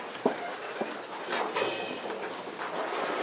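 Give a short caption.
Brass band players readying their instruments between pieces: scattered light clicks and knocks of instruments, stands and chairs, over faint room rustle.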